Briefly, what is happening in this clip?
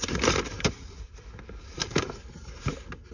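Paper documents rustling and being handled while someone rummages in a car, with irregular clicks and scrapes.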